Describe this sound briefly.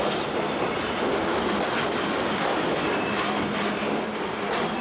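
A long freight train's container wagons rolling past as it brakes into the station.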